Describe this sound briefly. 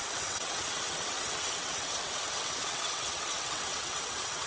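Large horizontal band sawmill running and cutting lengthwise through a squared timber: a steady, even saw-and-motor noise with no breaks or pauses.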